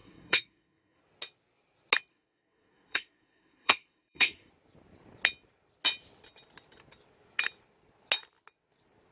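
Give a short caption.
Hand hammer striking red-hot steel and a punch on an anvil, each blow a sharp clang with a ringing tail.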